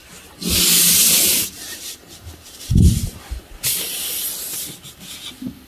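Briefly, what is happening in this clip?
Calligraphy practice paper being handled and slid across the desk: soft thumps.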